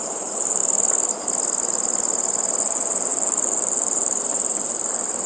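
Steady high-pitched insect trill, breaking off briefly about a second in, over faint noise from a spatula stirring thick halwa in a steel pan.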